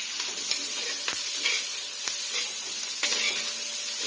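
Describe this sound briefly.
Onions, thyme and red pepper flakes sizzling in butter in a metal pot on medium-low heat as they sweat.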